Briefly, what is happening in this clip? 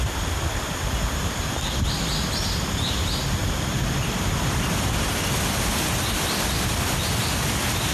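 Forest wildlife ambience.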